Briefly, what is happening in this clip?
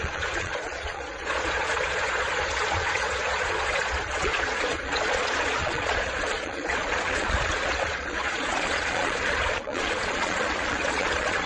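Shallow stream running steadily, water rushing past a small concrete weir.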